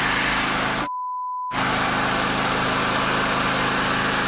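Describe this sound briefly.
Petrol generator and electric surface water pump running steadily, with water spraying from a leaking hose fitting on the pump.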